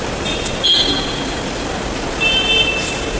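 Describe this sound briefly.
Steady traffic noise of cars at an airport drop-off kerb under a covered forecourt.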